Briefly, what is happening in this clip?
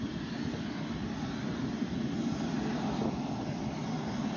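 Saab JAS 39 Gripen fighter's jet engine running at taxi power.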